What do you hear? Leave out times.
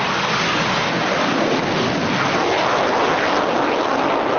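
Panavia Tornado's twin RB199 jet engines in afterburner, a loud jet roar as it takes off and climbs away.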